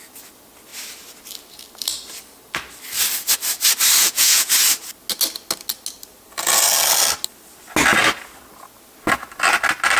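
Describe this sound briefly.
A blade cutting leather along a steel straightedge.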